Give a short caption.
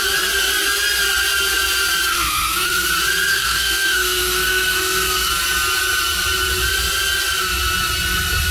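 Small FPV quadcopter's motors and propellers whining at a high pitch as it spins up and takes off.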